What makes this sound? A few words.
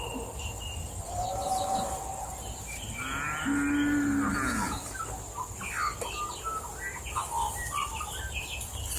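cow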